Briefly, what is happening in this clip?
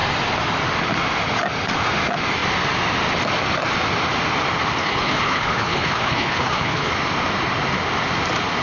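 Steady rushing outdoor background noise.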